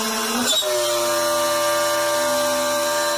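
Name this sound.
CNC router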